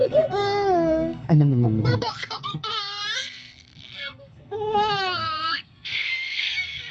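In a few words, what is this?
baby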